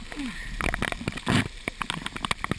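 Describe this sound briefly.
Water spray pattering on the camera.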